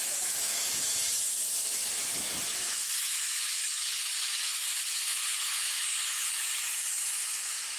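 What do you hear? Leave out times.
Steam locomotive LMS Black Five 44932 letting off steam in a steady, loud hiss.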